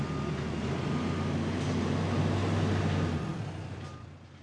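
Large Toyota forklift's engine running under load while its reversing alarm beeps about once a second; the engine eases off about three and a half seconds in.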